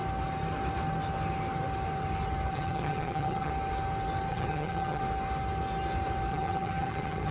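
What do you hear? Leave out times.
Turbo TBT1500 electric garlic clove separating machine running steadily as garlic bulbs are fed between its rubber rollers: a constant mid-pitched whine over a dense rumble.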